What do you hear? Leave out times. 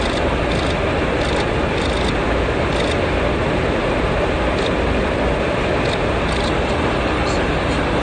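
Steady in-flight noise of a refueling tanker heard from the boom operator's station, an unbroken rush of airflow and engine noise.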